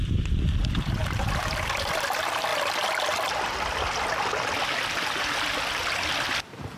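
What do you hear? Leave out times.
A campfire burning with food sizzling in a pan over it.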